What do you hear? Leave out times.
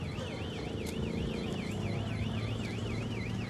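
Car alarm going off continuously: a fast, high warbling tone with bursts of a steady higher tone cutting in and out above it, over low background noise and a few sharp clicks.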